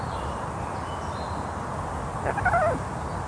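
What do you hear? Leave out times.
Blue-fronted Amazon parrot calling.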